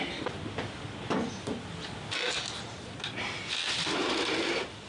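A heavy blanket rustling as it is pulled and shifted, in several short bursts of handling noise, the longest near the end.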